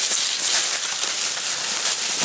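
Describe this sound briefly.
Tissue paper rustling and crinkling as several hands dig through it, a steady crinkle with scattered small crackles.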